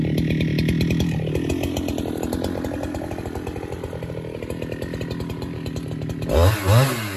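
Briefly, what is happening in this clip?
Husqvarna 395XP two-stroke chainsaw on an Alaskan mill ripping a fir log lengthwise.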